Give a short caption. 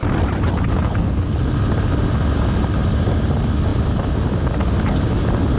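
Wind over the microphone and a Yamaha FZ V3's single-cylinder engine running steadily at highway speed, with one steady engine tone under the wind.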